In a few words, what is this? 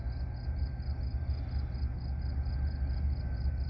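locomotive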